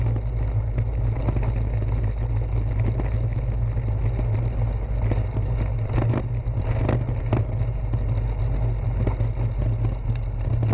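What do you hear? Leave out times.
Bicycle riding noise picked up through a handlebar-mounted GoPro Hero 4: a loud, steady low rumble of wind and road vibration, with scattered clicks and knocks from bumps in the damp pavement.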